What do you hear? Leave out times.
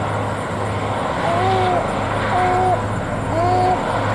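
New Holland CR9040 combine and a New Holland T7 tractor running steadily, heard from a distance while the combine unloads soybeans on the go into the grain cart.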